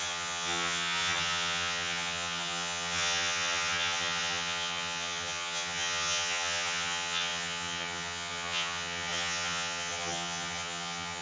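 Moong dal batter fritters (mangodi) deep-frying in hot oil in a kadhai: a steady sizzle with scattered crackles.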